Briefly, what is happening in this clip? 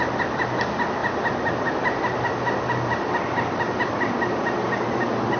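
A long, steady trill of rapidly repeated notes at one pitch, an animal call that keeps going without a break.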